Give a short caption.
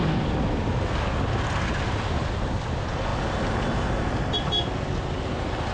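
Steady wind and engine noise of a motorcycle riding through traffic.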